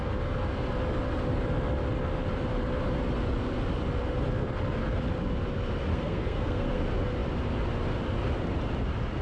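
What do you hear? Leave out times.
A 155 cc motorcycle engine running steadily at cruising speed, a constant drone under heavy wind rumble on the microphone.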